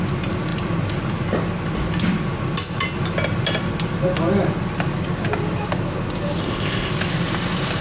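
Chopped aromatics sizzling in oil in a frying pan, with a run of sharp clicks from chopsticks against the pan and bowl about one and a half to three and a half seconds in. Near the end the sizzle grows louder and hissier as raw duck pieces are tipped into the hot pan.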